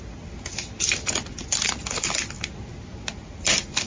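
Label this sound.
tape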